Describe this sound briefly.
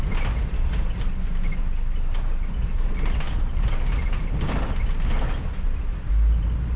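Cabin noise from the upper deck of a London double-decker bus in motion.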